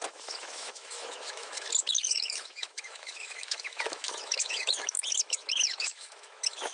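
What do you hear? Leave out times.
Rubber balloons squeaking as they are rubbed and handled, a run of short high squeals that slide up and down, with a few clicks.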